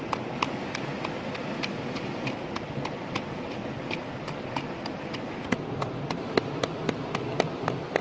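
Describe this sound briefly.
A pestle pounding chilies and garlic in a coconut-shell bowl.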